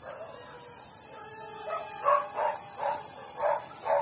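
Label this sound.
dog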